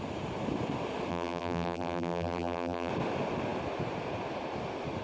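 Small surf breaking and washing up a sandy beach, swelling about one and a half seconds in, with wind buffeting the microphone.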